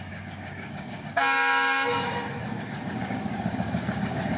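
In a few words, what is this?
diesel locomotive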